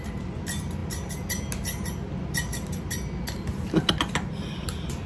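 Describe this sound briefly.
Light, scattered clicks and ticks of a white plastic egg slicer with a wire-blade frame being handled and opened.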